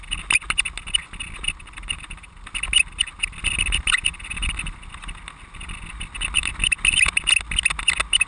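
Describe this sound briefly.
Cyclocross bike rattling and clattering over rough grass, with wind buffeting the bike-mounted camera's microphone in a steady low rumble.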